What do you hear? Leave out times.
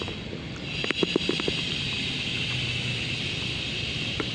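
Two Bichon Frise dogs lapping milk from a small glass bowl.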